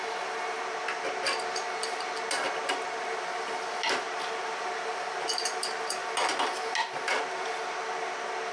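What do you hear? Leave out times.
Adjustable spanner clinking and ticking against brass air fittings as they are screwed tight into an air compressor's outlet panel, in scattered metallic clicks. A steady hum runs underneath.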